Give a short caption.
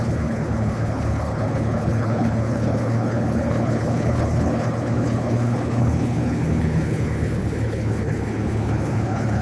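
Tractor-powered wheat thresher running steadily while cut wheat is fed into it: a continuous mechanical drone of the tractor engine and the spinning threshing drum, with a constant hiss over it.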